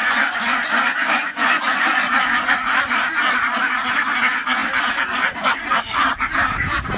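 A large flock of domestic ducks quacking continuously in a dense, overlapping chorus. A low rumble comes in near the end.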